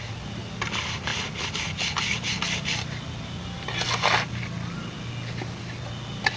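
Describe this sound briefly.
Hand trowel scraping and working wet cement mortar in short strokes.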